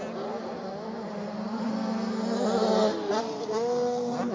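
Several 85cc two-stroke motocross bikes revving hard as they race up a climb to a jump, engine notes rising and falling as riders work the throttle.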